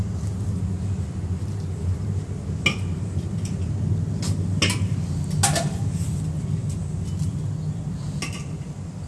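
Aluminium beer cans clinking and knocking against each other and the concrete floor as they are stacked by hand: a handful of separate clinks, the sharpest about two and a half and five and a half seconds in, over a steady low hum.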